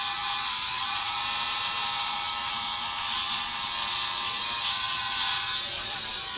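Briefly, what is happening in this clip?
Braun XT5 electric trimmer buzzing steadily as it cuts chest hair with its body-trimming attachment, its pitch sagging briefly several times as the blade works through the hair.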